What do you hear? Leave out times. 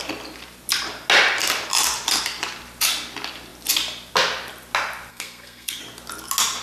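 Boiled crawfish shells cracking and snapping as they are broken apart by hand, with close-up chewing and mouth sounds.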